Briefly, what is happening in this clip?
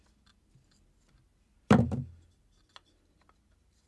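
Grey 3D-printed plastic injection-mold blocks handled and pried apart on a desk: scattered clicks, taps and rubbing.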